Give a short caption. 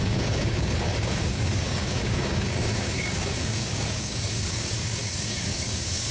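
Loaded coal hopper cars of a long freight train rolling past, steel wheels on rail giving a steady low rumble with rapid clicking.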